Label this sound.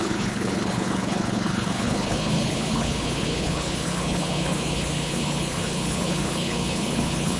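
sawmill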